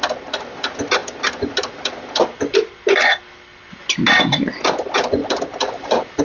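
Janome MC9450 sewing machine stitching a blanket stitch at slow speed, the needle ticking about five or six times a second. It stops for under a second about three seconds in, then starts stitching again.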